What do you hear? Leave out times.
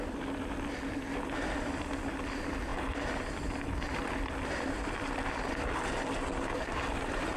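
Bicycle tyres rolling over a rough gravel dirt road, a steady rough noise with scattered knocks and clicks from stones and the bike rattling.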